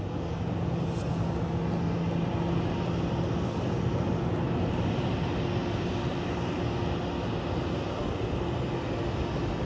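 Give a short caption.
Airliner jet engines running on an airport apron: a steady rushing noise with a low hum under it.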